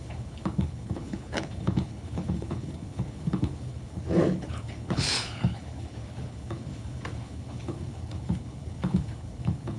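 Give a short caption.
Scattered light clicks and taps of laptop keys and trackpads over a low room hum.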